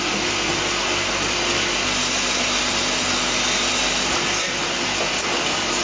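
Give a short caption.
Automatic assembly and riveting machine running: a steady, even mechanical noise with a few faint hums and an occasional faint click.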